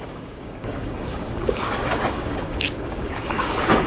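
Hands rustling and handling gear as a fabric glove is pulled on and a plastic tackle box is handled, with one sharp click about two and a half seconds in. Under it runs a steady wash of sea water and wind.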